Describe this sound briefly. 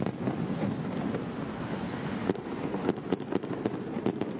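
Aerial fireworks display: shell bursts going off one after another, many sharp bangs in quick succession over a continuous rumbling, crackling bed, with denser crackle in a couple of stretches.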